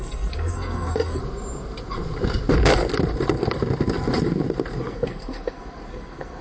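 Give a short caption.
Minivan cabin with steady engine and road noise.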